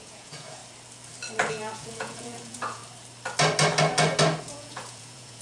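Minced garlic and oregano sizzling in a skillet over a gas burner while being stirred, with a quick run of about six strokes against the pan about three and a half seconds in.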